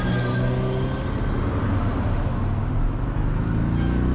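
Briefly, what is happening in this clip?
Heavy road traffic passing close by, including an empty logging truck carrying its trailer piggybacked on its deck. There is a loud drive-by with the engine note dropping in pitch as it goes past.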